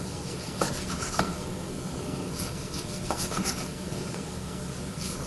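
Chef's knife slicing a block of seared tuna on a wooden chopping block: faint scraping strokes, with a few soft knocks of the blade against the wood about a second in and again past three seconds.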